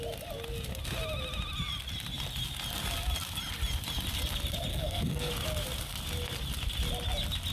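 Birds cooing in short repeated low notes, with a higher bird warbling from about a second in. A few faint knocks come as foil-wrapped potatoes are shifted on the grill grate.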